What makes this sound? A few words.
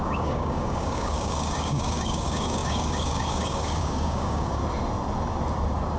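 bird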